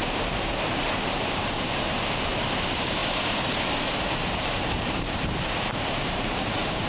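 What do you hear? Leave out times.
Hurricane-force wind with driving rain, a loud steady rushing noise that keeps on without a break, with wind buffeting the microphone.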